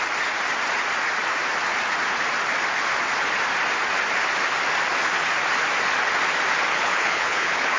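Audience applauding steadily, a dense clapping that eases off slightly near the end.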